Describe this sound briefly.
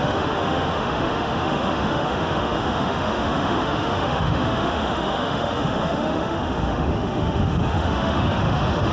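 Steady rushing of fast river water tumbling through rapids below the dam.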